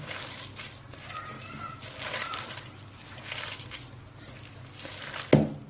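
A hand squelching through wet shredded-cabbage pakora batter in a glass bowl, working in a little added water. A single sharp knock comes about five and a half seconds in.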